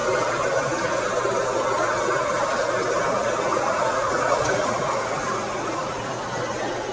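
Creek water running over rocks: a steady rushing hiss that eases off slightly near the end.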